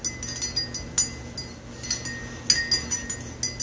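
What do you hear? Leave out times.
A metal teaspoon stirring coffee in a ceramic mug, clinking quickly and repeatedly against the inside of the mug.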